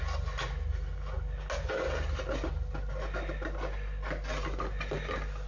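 Cardboard toy packaging being handled: faint rubbing and scraping of card as the box's flaps are worked open, with a few light clicks and a louder rustle about one and a half seconds in.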